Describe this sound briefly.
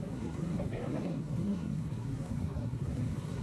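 A motorcycle engine running steadily under way, with brief voices over it.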